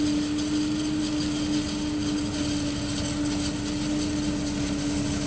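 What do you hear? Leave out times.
New Holland self-propelled forage harvester chopping maize at full working speed, its engine and chopper drum giving a steady high whine and drone.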